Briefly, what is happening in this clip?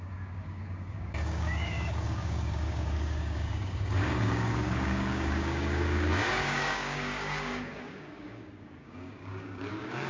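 Monster truck's supercharged V8 revving hard in repeated surges, rising and falling in pitch as the truck drives and jumps the dirt course.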